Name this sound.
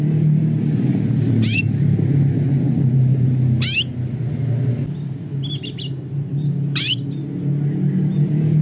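canary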